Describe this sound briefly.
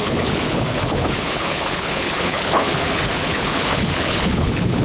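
Alarm siren holding a steady tone over heavy rain.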